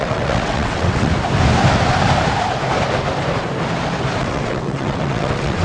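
A steady, wind-like rushing noise with a pulsing low rumble underneath, like a storm; it swells about two seconds in and surges again near the end.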